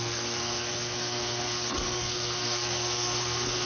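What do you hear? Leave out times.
Electric motor of a Flymo hover mower running in an impact-test rig with its blade spinning: a steady hum over a hiss.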